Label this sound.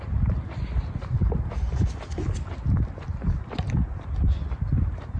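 footsteps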